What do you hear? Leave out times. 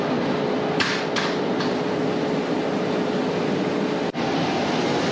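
Heavy farm machinery running steadily.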